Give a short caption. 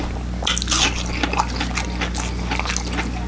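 Close-miked chewing of crispy fried chicken and crinkle-cut fries: irregular crunching and crackling.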